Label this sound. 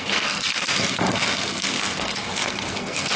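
plastic wrap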